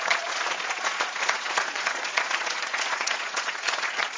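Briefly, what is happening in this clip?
Theatre audience applauding.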